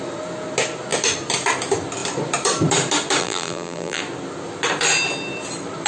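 A cooking utensil knocking and clinking against a pan: a quick run of sharp knocks, then a few more spaced out, as an egg is added to noodles and stirred in.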